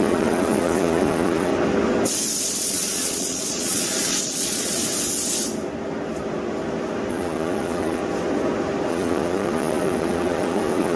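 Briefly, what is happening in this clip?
DeVilbiss DV1-B spray gun (1.2 mm tip, 18 psi) hissing as it sprays paint onto a small plastic part, over a steady hum from the downdraft paint booth.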